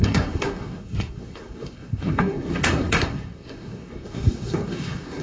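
Work boots stepping and shifting on pressed-metal roof tiles, giving a few irregular sharp knocks from the sheeting, two of them close together about two and a half seconds in.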